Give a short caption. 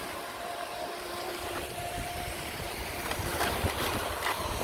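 Sliding down a groomed ski slope: edges scraping over packed snow, with wind rumbling on the microphone.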